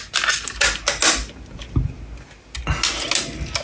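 Sharp plastic clicks and knocks as a cassette tape is seated in an Aiwa HS-PL777 walkman's tape compartment, the loudest about a second in. After a short pause come a few more clicks as the player is handled.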